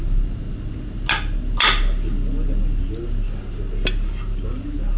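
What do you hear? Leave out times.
Metal fork clinking against a ceramic plate while cutting and picking up food: four sharp clinks.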